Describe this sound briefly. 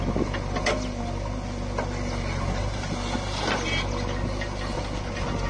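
Diesel engines of a JCB backhoe loader and a tractor running steadily while the backhoe loads soil into the tractor's trolley, with a few sharp clanks and knocks from the bucket and loader arm.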